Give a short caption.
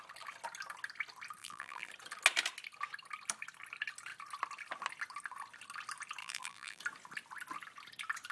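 Water trickling and dripping steadily as the electric water heater's tank drains, with two sharp clicks from a screwdriver on the heating element's terminal screws.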